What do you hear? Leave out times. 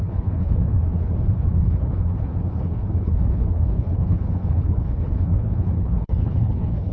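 Steady low rumble of road and engine noise heard from inside a moving car's cabin.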